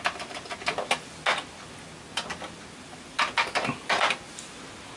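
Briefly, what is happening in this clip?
Commodore 64 keyboard keys being pressed one after another, a sharp click with each stroke, as the freshly cleaned keyboard is tested key by key.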